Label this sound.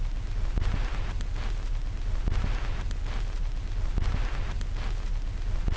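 static noise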